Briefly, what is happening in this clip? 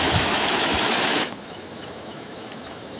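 Insects trilling in forest undergrowth: a steady, high-pitched shrill that changes character at each cut.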